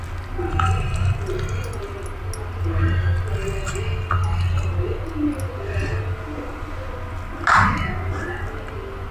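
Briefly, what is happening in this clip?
A few sharp clicks of a spoon against a ceramic serving dish as halwa is scooped out.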